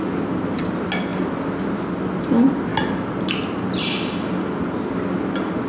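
Metal serving spoon clinking against a ceramic dish. There is one sharp, ringing clink about a second in, then a few lighter clinks and a short scrape around three and a half seconds in.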